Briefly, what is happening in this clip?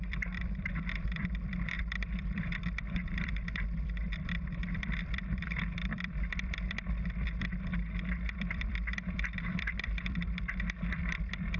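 Mountain bike descending a rough dirt trail, heard from a camera mounted on the bike: a steady roar of wind and rolling noise on the microphone, full of quick rattles and knocks as the bike shakes over the ground.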